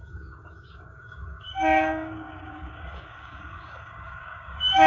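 EMU local train sounding its horn twice: a short blast about two seconds in, then a louder one starting near the end, over a low steady rumble.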